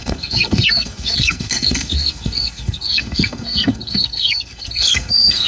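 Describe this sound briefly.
A brood of chicks peeping continuously.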